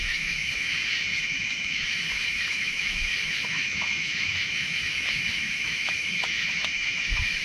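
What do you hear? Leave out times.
Night insect chorus: a steady high-pitched buzzing of crickets.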